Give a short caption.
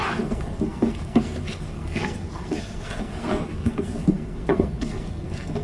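A spatula stirring and scraping small chicken pieces and potatoes through spice paste in a cooking pot, in uneven strokes.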